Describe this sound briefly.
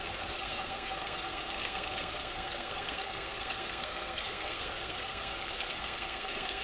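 Steady wash of sea water with a constant faint hum underneath.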